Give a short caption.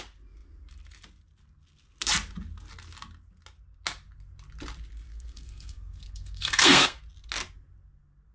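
Packing tape pulled off the roll in about seven short, loud strips and pressed onto a cardboard box to seal it, with rustling and taps of the box between pulls.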